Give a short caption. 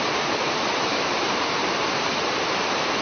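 Steady, unbroken rushing of running water, even in level throughout.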